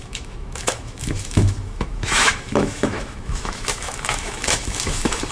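Plastic wrap crinkling and tearing as a sealed box of trading cards is opened by gloved hands, with a few light knocks of cardboard being handled. The longest tearing sound comes about two seconds in.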